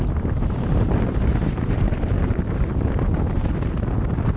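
Strong wind buffeting the microphone over the rush and splash of water along the hull of a small sailboat sailing hard upwind through a short, choppy sea in about 20 knots of wind. A steady, loud noise.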